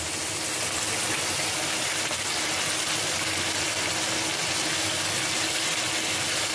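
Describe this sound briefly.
Onion, green chilli and ginger-garlic paste frying in hot oil in a kadhai, a steady sizzle.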